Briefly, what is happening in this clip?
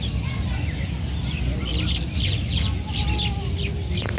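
Many small birds chirping and twittering, with a few sharp knocks.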